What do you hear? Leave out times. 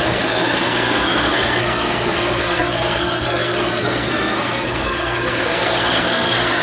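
iRobot Roomba robot vacuum running: a steady whir of its vacuum motor and brushes.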